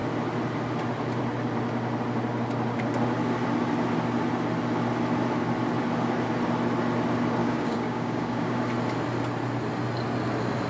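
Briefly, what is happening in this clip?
1995 Sharp Comfort Touch 10,500 BTU window air conditioner running after start-up, with its fan blowing air and a steady hum. Its fan motor has new bearings, and it has just been cleaned.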